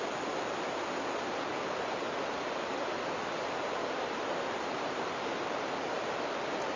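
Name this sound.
noise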